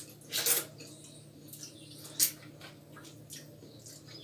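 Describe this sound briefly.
Eating at a table: irregular sharp clinks of fingers and food against stainless-steel plates and a small steel bowl, with a couple of longer wet sucking slurps from a mango stone being eaten. A low steady hum runs underneath.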